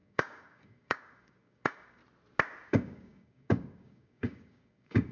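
Body percussion: hand claps in a steady beat, about one every three-quarters of a second. From about two and a half seconds in, most of the strokes carry a deeper slapping thump on the body.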